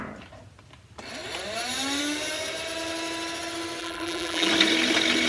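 Motorized Nerf minigun's battery-driven motor spinning up about a second in, its whine rising in pitch and then holding steady, with a harsher rattle joining for the last second or so. It runs strong on fresh batteries.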